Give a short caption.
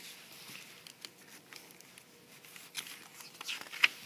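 Pages of a picture book being handled and turned: faint paper rustles and a few soft clicks.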